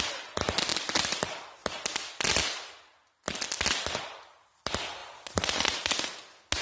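Consumer fireworks cake firing shot after shot: volleys of sharp pops and crackles about once a second, each trailing off in a fading crackle.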